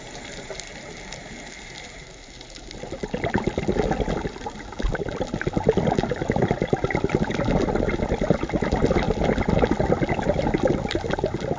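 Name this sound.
scuba bubbles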